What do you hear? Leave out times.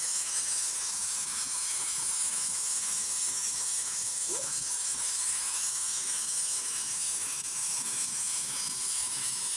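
Eeyore wind-up toy being wound.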